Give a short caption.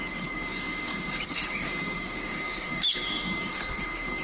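Birds chirping and calling: many short, high chirps scattered irregularly, over a steady low background murmur.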